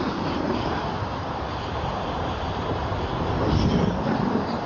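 A small black-powder firework rocket motor burning, a steady rushing hiss that swells slightly about four seconds in as its exhaust jet sprays out.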